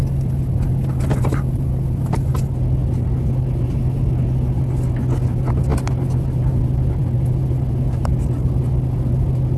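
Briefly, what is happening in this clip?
Toothbrush scrubbing a brass clock plate in soapy water: faint scratching over a steady low hum.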